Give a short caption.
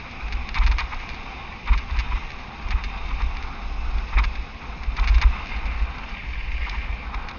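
Mountain bike ridden along a dirt singletrack trail, heard from the rider's camera: wind rumbles on the microphone while the bike rolls and rattles over the rough ground.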